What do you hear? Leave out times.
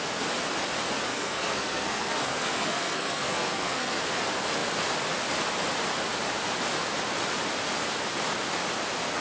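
Rain-swollen mountain stream rushing as white water through a narrow rock channel: a loud, steady rush with no let-up.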